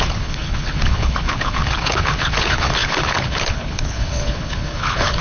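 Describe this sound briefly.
A knife cutting and working through a stingray's flesh, with irregular short clicks and crackles from the blade, the wet flesh and the dry palm leaves underneath, over a low steady rumble.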